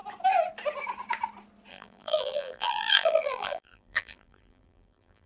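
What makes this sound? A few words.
baby laughter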